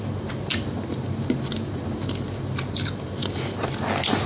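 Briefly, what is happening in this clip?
A person chewing a mouthful of spicy fish snack, with faint, irregular crunches.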